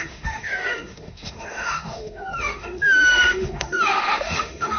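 Pug puppy whining and whimpering in a run of short, high, falling cries, which grow louder and come thicker from about three seconds in.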